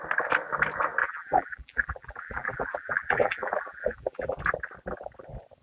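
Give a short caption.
Melted beeswax and hot water pouring slowly from a stainless stockpot onto a cloth filter over a bucket.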